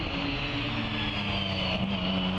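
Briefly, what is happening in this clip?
Racing car engines, Renault Clio Cup cars going by at race speed. Each engine note climbs and falls again and again through the gear changes and corners, and at times two cars' notes overlap.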